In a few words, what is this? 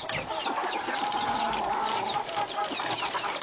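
chicken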